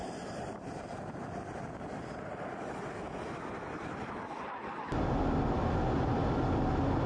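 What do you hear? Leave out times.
Steady jet engine and airflow noise inside the cockpit of a Navy F/A-18 in flight.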